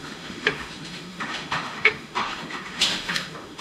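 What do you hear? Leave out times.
Close-up eating sounds: a person chewing and making mouth sounds, with scattered light clicks that include a fork on a plate.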